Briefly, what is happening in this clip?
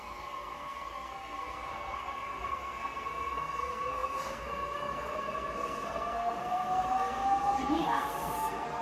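Electric train pulling away from a station and accelerating, heard from inside the carriage.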